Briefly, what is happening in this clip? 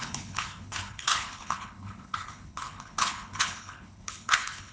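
Plastic 3x3 Rubik's cube being turned by hand: irregular runs of quick clicking and clacking as the layers rotate, with short pauses between runs.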